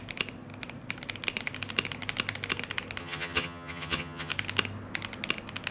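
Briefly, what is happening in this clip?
Mechanical keyboard with Zuoce Pink Purple White linear switches (long-pole stems, lubed with Krytox 205 Grade 0 over the factory lube) being typed on continuously.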